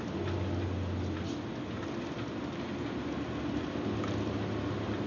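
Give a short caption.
Diesel engine of a Hino 260 JD dump truck running under load, heard from inside the cab, its low drone swelling and easing several times. Rumble from the dirt road and occasional sharp rattles run alongside.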